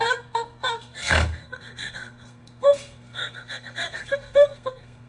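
A run of short, high-pitched vocal cries, each bending in pitch, with a louder noisy burst and low thump about a second in.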